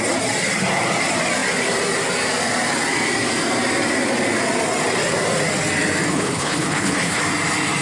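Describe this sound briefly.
Gas-fired flame torch (a flame-weeder 'vassoura de fogo') burning with a loud, steady rushing noise.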